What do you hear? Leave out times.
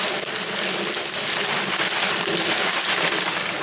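Nylon tent fabric rustling as it is lifted and handled while a tent pole is worked into it, with scattered light clicks.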